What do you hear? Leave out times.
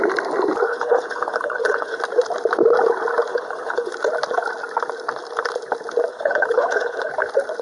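Muffled underwater sound picked up by a camera held beneath the surface while snorkeling: a steady wash of moving water, dotted throughout with short sharp clicks and crackles.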